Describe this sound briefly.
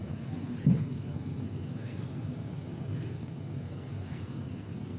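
Steady high-pitched drone of a summer insect chorus.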